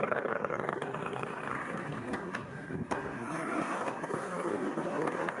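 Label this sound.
skateboard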